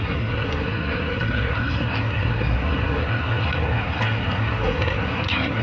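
Steady low machine hum with a thin steady whine over it, and a few short clicks and knocks of tarpaulin and rope being worked through metal grommets.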